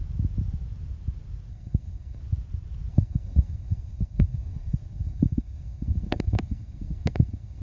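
Low rumbling and thumping handling noise on a handheld phone's microphone, with a few sharp, short knocks near the end.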